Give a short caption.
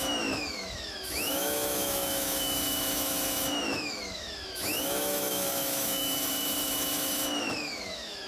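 Parkside PHD 170 D2 electric pressure washer's motor and pump running with a steady whine.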